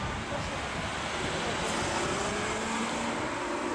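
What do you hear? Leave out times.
City street ambience: steady traffic noise with faint voices of passers-by mixed in.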